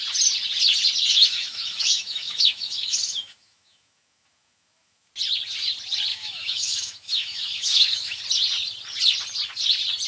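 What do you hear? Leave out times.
A dense chorus of small birds chirping steadily.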